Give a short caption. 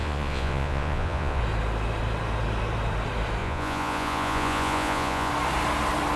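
Mercedes-Benz GenH2 hydrogen fuel-cell truck driving on the road: steady tyre and road noise with humming tones.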